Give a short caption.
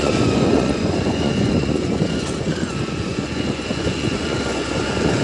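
Motorcycle engine running steadily at low speed while riding a wet dirt road, with a thin steady whine above the engine sound.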